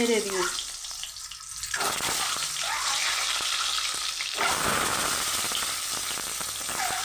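Whole boiled eggs frying in hot oil in a metal kadai: a steady sizzle that flares up about one and a half seconds in and again about four and a half seconds in, as the second and third eggs go into the oil.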